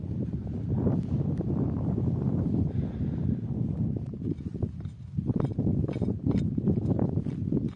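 Wind rumbling on the microphone, with crunching footsteps in snow coming close in the second half.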